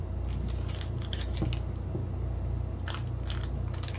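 Small metal screws and standoffs handled on a tabletop: light, scattered clicks and ticks as fingers pick them up and fit them, over a low steady hum.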